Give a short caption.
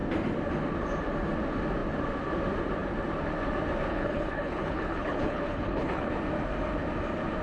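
Subway train running through a tunnel, heard from inside the passenger car: a loud, steady rumble and rush with faint clicks from the wheels.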